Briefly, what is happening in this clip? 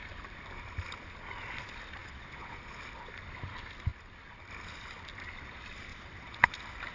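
Kayak moving on water: steady splashing and water movement around the hull.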